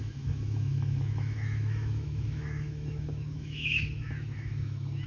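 A few short, faint bird chirps, the clearest about three and a half seconds in, over a steady low hum.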